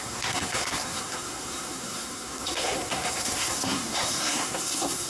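Stuffed puff-pastry parcel sizzling gently in butter and oil in a nonstick frying pan over turned-down heat. There is a knock about half a second in. From about halfway, a slotted spatula scrapes and taps against the pan, ending in a sharper knock.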